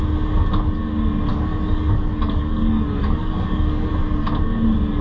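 Excavator engine running steadily as the machine works, with light clicks about once a second.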